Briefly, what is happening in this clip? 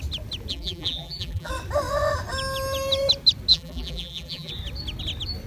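Ducklings peeping in quick runs of high cheeps.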